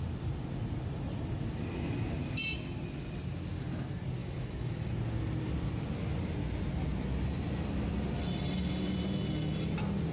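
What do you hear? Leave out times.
Busy road traffic: a steady rumble of engines with vehicle horns tooting now and then.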